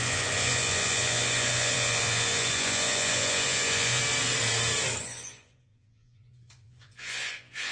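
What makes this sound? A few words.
electric drill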